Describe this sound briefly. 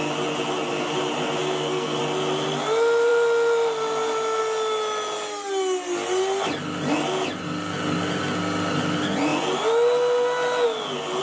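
Small brushed universal motor run on excess AC mains voltage, spinning at high speed with a loud whine while its brushes spark at the commutator.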